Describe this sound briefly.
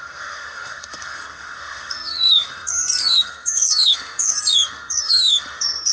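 A bird calling.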